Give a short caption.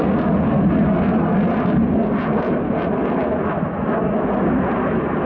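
MiG-21UM jet fighter flying a display pass, its jet engine a loud, steady rushing roar with a ragged crackle running through it.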